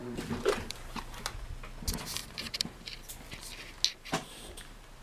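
A landline telephone's dial tone, two steady low tones, cuts off just after the start. Scattered clicks and taps follow as the corded desk phone is handled and a number is dialled.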